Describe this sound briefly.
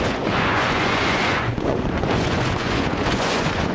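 Freefall wind rushing over a helmet-mounted action camera's microphone.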